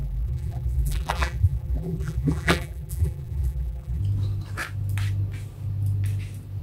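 Oracle cards being shuffled and dealt onto a cloth-covered table: faint, scattered soft card flicks and slides, the sharpest about two and a half seconds in, over a steady low hum.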